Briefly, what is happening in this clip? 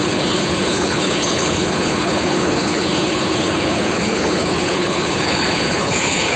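Bus diesel engine idling steadily, a low even rumble with a rapid fine pulse.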